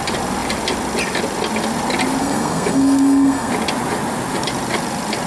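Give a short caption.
Small clicks and taps of a hand tool on the scooter's exhaust fittings, scattered and irregular.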